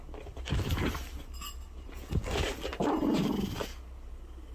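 Two small dogs play-fighting, making dog noises in several short bursts, the loudest about three seconds in.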